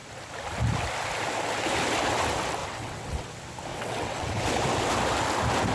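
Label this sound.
waves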